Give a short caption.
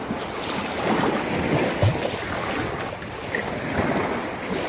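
Small sea waves washing in over shallow water at the shoreline, a steady wash that swells and eases.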